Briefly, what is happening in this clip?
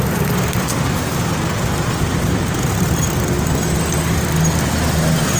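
Street traffic noise.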